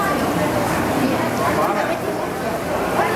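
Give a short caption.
Indistinct chatter of vendors and shoppers in a busy fish market, voices talking continuously, with a few brief clicks or knocks.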